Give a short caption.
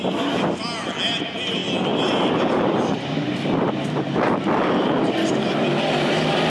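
A pack of dirt-track sportsman race cars running at full throttle.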